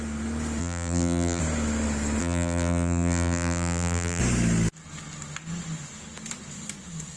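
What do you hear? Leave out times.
Suzuki Vitara 4x4 engines revving up and down as they climb an off-road forest trail.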